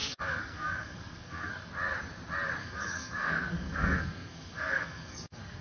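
A bird calling over and over, about nine short harsh calls in some five seconds.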